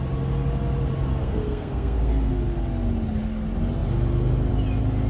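Iveco Crossway LE bus heard from inside the passenger cabin: the diesel engine and drivetrain running under way, with a whine that falls in pitch over about three seconds and then climbs again.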